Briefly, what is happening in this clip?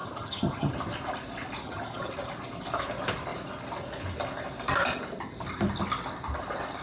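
Kitchen faucet running into a stainless steel sink during washing up, with clinks and knocks of utensils and dishes.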